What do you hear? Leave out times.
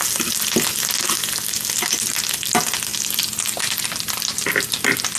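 Ground chorizo frying in oil in a small pan, a dense crackling sizzle, with a metal fork scraping and tapping against the pan as it is stirred to keep it from sticking.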